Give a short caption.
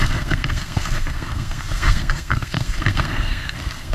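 Flowing river water with wind rumbling on the microphone, and scattered short ticks.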